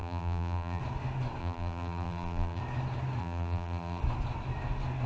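A steady low hum, like a motor or fan running, with a faint hiss over it.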